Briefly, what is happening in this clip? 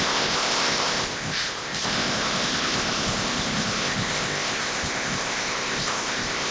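Sustained machine-gun fire at close range, the shots so rapid and loud that they merge into a continuous distorted noise.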